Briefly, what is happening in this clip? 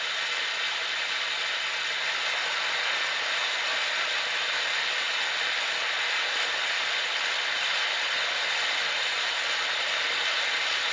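Steady, loud engine and airflow noise inside the cabin of a military transport aircraft with its rear cargo ramp open, its engines running.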